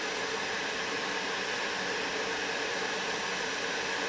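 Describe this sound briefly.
Electric heat gun running steadily, blowing hot air to shrink heat-shrink tubing over a soldered wire splice.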